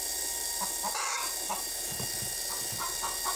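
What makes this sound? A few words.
chicken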